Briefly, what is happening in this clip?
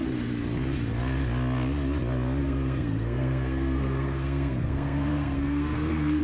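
2019 Husqvarna FC350 motocross bike's four-stroke single-cylinder engine, heard close up on board while being ridden hard around a dirt track. Its pitch repeatedly climbs as the throttle opens and falls away as it is shut off.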